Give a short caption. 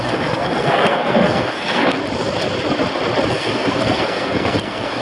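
Downhill mountain bike ridden fast over a dirt forest track, recorded from a helmet camera: steady wind rush on the microphone over the continuous rattle and knocks of the bike and tyres on roots and dirt.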